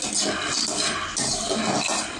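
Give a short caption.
A metal spatula stirring and scraping raw peanuts around an aluminium kadai as they dry-roast, the nuts rattling and clicking against the pan.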